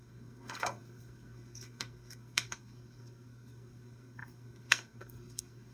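Paper pizza-slice cutouts being pressed and tapped into place on a small whiteboard: a handful of sharp taps and clicks, the loudest about four and a half seconds in, over a steady low room hum.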